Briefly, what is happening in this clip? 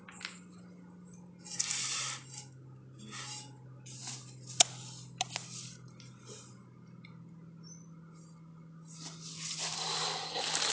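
Fingers handling and adjusting the phone that is recording, rubbing and tapping close to its microphone. This gives short bursts of rustling.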